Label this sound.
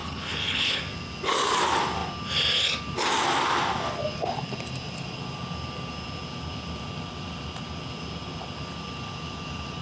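breathing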